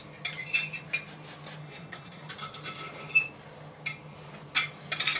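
Knife and fork clinking and scraping on a plate in short, scattered strokes while the skin is cut off a grilled chicken leg, the loudest cluster near the end.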